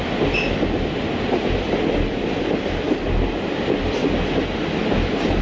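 Central of Georgia diesel locomotive and its passenger train passing: a steady rumble with irregular clicks from the wheels on the rails, and a brief high squeal about half a second in.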